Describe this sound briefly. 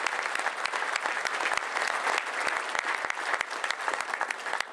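Audience applauding.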